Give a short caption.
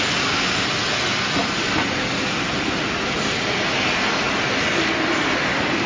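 Jet engines of an Airbus A330-300 (Rolls-Royce Trent 700 turbofans) running at takeoff thrust on the takeoff roll: a steady, unbroken rush of engine noise.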